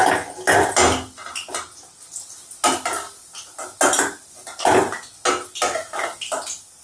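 Wooden spatula scraping and knocking against a steel kadhai and a steel bowl in irregular clatters as batter-fried cauliflower pieces are lifted out of the oil. Hot oil sizzles underneath.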